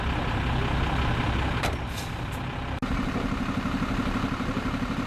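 Fire trucks' diesel engines idling, a steady low rumble that changes about two and a half seconds in to a steadier, more even hum. A brief hiss comes about one and a half seconds in.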